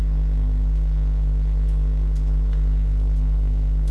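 Steady low electrical mains hum in the recording, with a few faint clicks over it.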